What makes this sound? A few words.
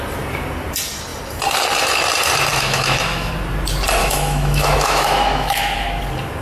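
drinking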